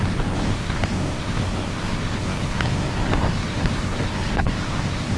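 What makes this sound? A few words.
film noise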